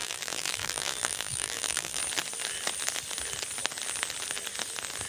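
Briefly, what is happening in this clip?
Steady rain falling, heard as a dense, even crackle of close raindrops.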